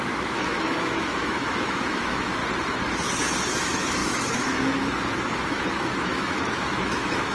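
Steady background rumble and hiss with no speech, and a brief higher hiss about two and a half to four and a half seconds in.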